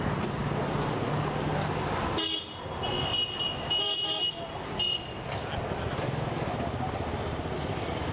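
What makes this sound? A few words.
traffic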